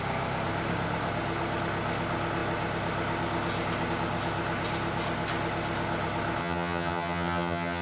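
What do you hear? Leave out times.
Tractor engine running steadily while its front-end loader bucket is raised.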